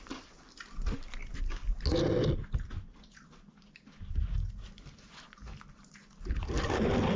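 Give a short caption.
Chihuahua chewing and crunching on a piece of chicken in irregular bites.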